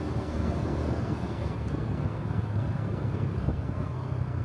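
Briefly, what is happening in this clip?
Honda Super Cub C125's single-cylinder four-stroke engine running under way, with wind and road noise over the microphone.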